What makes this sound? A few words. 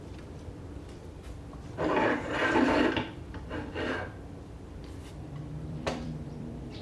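cookware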